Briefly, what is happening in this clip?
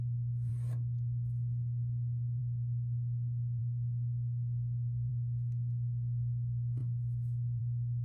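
A steady low hum throughout, with a few faint scratchy strokes of a pencil drawn along a wooden dowel on paper.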